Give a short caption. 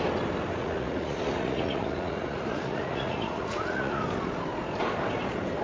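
Steady harbour background noise of engines and traffic, with a few sharp knocks.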